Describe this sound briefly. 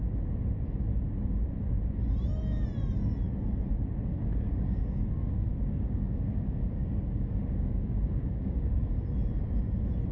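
Steady loud roar of an Airbus A319 airliner's engines and airflow, heard inside the cabin at a window seat over the wing during the descent on approach.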